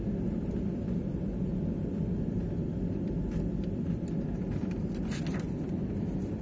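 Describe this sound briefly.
Cabin noise of an Airbus A320-family airliner in its climb after takeoff, heard from a window seat: a steady low rumble of jet engines and airflow, with a few faint clicks.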